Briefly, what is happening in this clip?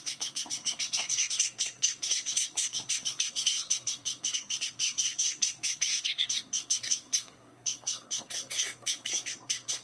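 Java sparrow chicks giving begging calls at feeding time: a fast, continuous run of short high chirps.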